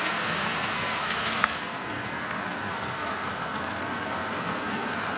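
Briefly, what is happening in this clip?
HO-scale model freight train running on the layout, a steady rolling noise of wheels on track.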